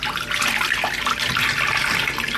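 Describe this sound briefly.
Water being poured from a glass measuring cup into the empty plastic bowl of a Bosch stand mixer.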